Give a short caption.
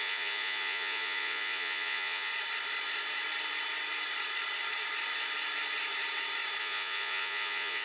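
Metal lathe running at a steady speed, a steady machine sound made of many even tones.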